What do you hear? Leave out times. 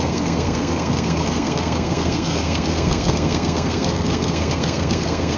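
High-speed coffee stirrer stick packing machine running, wrapping wooden sticks individually in paper with a steady, rapid mechanical clatter.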